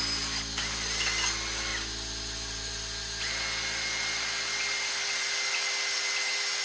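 Cordless drill running under load, boring holes in a stainless steel plate, with a steady high whine. The deeper hum underneath drops away about five seconds in.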